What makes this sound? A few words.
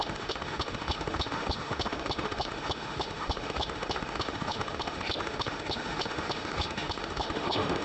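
clicking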